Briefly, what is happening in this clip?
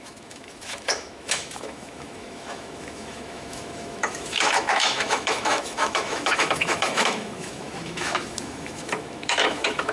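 Bolts being started by hand onto the steel mounting bracket of a pickup's front bumper.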